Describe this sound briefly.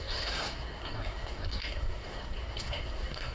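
A person chewing and biting into a pan-fried Chinese chive pocket (jiucai hezi) filled with chives, egg and glass noodles, giving irregular crunching and wet mouth clicks.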